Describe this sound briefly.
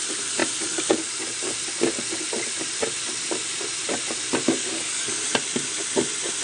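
A tap running into a bathroom sink while a plastic Lego base plate is rinsed and rubbed under the stream, with frequent small clicks and knocks of the plate.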